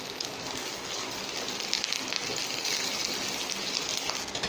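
Chopped onion, cashews, fennel seeds and curry leaves sizzling and crackling in hot oil in a small pan, stirred with a spoon: a tempering being fried until golden brown.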